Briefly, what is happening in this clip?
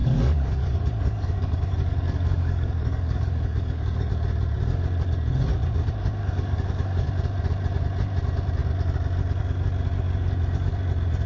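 Snowmobile engine running under way.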